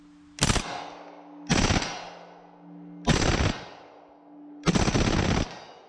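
Reising Model 50 .45 ACP submachine gun firing four short bursts of automatic fire about a second or so apart, each under a second long and the last one the longest. The shots echo and fade after each burst.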